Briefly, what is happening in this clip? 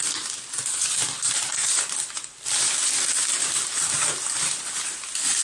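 Crumpled newspaper packing rustling and crinkling as hands pull it out of a cardboard box.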